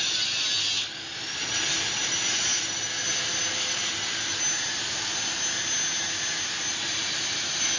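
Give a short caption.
Electric angle grinder spinning up to a high whine and grinding at the edge of a bus's fender panel.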